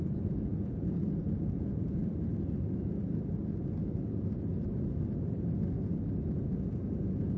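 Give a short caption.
Steady low roar inside the cabin of an Airbus A321-231 climbing out after takeoff: its IAE V2500 engines at climb power together with the rush of air over the fuselage.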